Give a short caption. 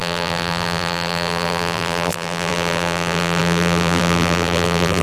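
Diesel engine of a loaded semi log truck pulling away and accelerating.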